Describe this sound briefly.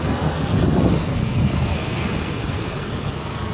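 Wind buffeting the microphone outdoors: a steady low rumble with a hiss over it.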